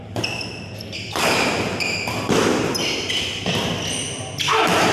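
Badminton doubles rally: sharp, irregular racket hits on the shuttlecock and short high squeaks of shoes on the court floor, with a louder stretch of noise near the end.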